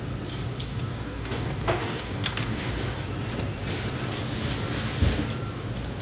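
A few faint, scattered clicks of a computer mouse and keyboard over a low, steady room hum.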